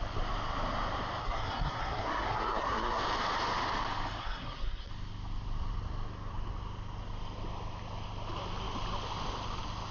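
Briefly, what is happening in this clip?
Small waves lapping and washing up on a sandy beach, over a steady low rumble.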